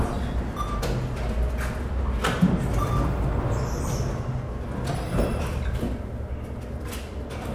Oststadt, Hannover, Deutschland - Cash machine room